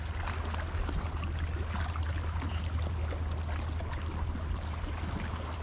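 Shallow sea water trickling and lapping among rocks, a steady wash of noise with scattered small ticks and a steady low rumble underneath.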